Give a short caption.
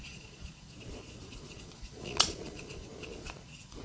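Soft paintbrush bristles sweeping sanding dust off the puttied, sanded surface of a plastic model aircraft. The brushing is faint and scratchy.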